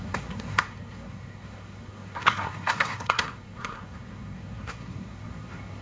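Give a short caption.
Yellow plastic toy semi dump truck being handled on a wooden floor.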